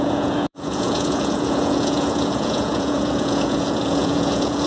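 Steady machinery hum with a constant low drone under an even hiss, breaking off for an instant less than a second in.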